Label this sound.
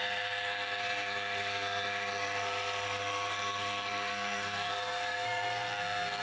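hair clipper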